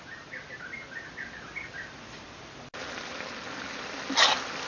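A small bird twittering over faint background for about two seconds; then, about three seconds in, a wok of pork intestines sizzling over a wood fire, with two loud scraping strokes of stirring near the end.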